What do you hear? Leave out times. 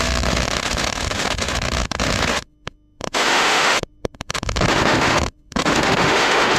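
Loud wind rushing over a helmet-mounted camera's microphone during a parachute exit from a small aircraft.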